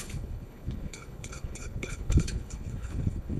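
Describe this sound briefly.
Forks clinking and scraping on dinner plates during a meal.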